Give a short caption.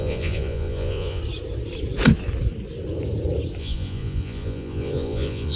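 A golf iron striking a rubber bouncy ball.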